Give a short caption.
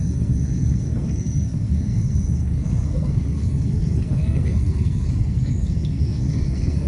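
Insects trilling in a high chorus that pulses at an even rhythm, with a steady thin whine above it, over a low steady rumble; short faint chirps and squeaky calls come and go through it.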